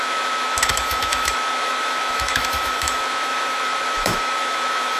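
Computer keyboard typing in three quick flurries of keystrokes, then a single sharper click a little past four seconds in as the submit button is clicked, over a faint steady hum.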